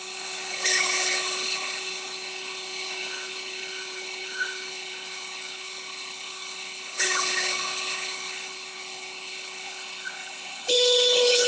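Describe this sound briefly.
Desktop CNC router's spindle motor running with a steady whine of several held tones as its engraving bit mills traces into copper-clad circuit board.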